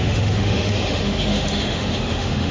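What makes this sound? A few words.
engine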